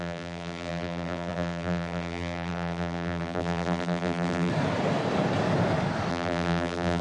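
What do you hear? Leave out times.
Vintage electric tram running on street track, its wheels rumbling on the rails.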